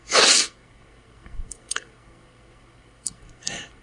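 A short, breathy exhale close to the microphone about half a second in. Faint mouth clicks follow, then a softer breath near the end.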